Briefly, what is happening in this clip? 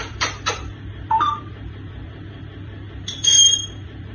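African grey parrot sneezing and clicking.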